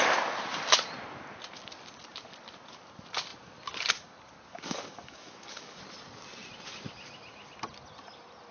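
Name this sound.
shotgun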